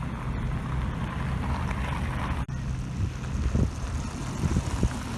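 City street traffic: a vehicle passes with a swelling rush of engine and tyre noise that cuts off abruptly a little under two and a half seconds in. After that, wind buffets the microphone with low thumps.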